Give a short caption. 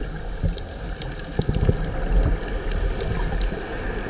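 Muffled underwater sound heard through a waterproof action-camera housing.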